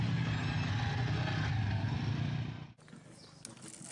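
Small motor scooter engine running loudly as it rides past close by, with traffic noise. It cuts off abruptly about three seconds in, leaving a much quieter background with a few light clicks.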